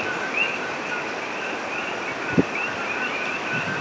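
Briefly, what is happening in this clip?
Outdoor ambience.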